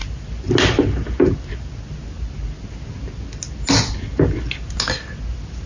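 A handful of short, sharp clicks, the loudest about four seconds in, from hands working wires into orange-lever wire connectors to join two trailer brake magnets in series for a meter reading.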